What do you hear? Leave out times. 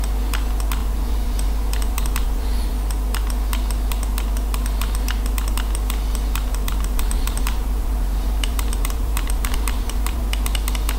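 Irregular clicks and taps at a computer, in quick runs now and then, over a steady low electrical hum.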